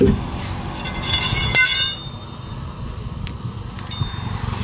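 Steady rumble of road traffic, with a sharp metallic clink that rings briefly a little before the middle.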